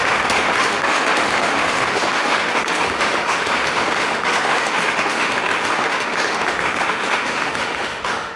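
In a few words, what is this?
crowd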